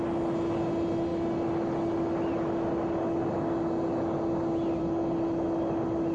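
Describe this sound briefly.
Electric motor and 5-inch propeller of a homemade RC plane throttling up at takeoff.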